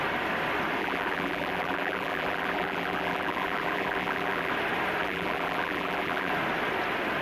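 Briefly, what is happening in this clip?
River water spilling over a low weir and running through shallow rapids: a steady, unbroken rush.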